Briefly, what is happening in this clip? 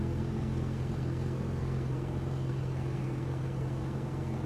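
Ford Fusion sedan starting: a short burst from the starter.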